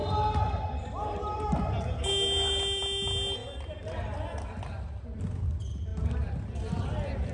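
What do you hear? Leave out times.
Basketball being dribbled and bouncing on a sports hall court, with players' voices calling out and echoing in the hall.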